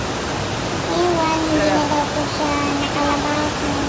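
Steady roar of Batad Falls, a tall waterfall pouring into a rocky pool. A high-pitched voice is heard over it from about a second in.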